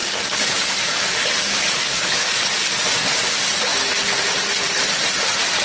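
Small, partly frozen waterfall: water trickling and splashing down over rock ledges through icicles, a steady rush of falling water.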